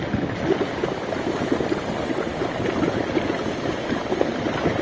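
Geothermal mudpots bubbling, a dense, irregular stream of low plops and gurgles of mud.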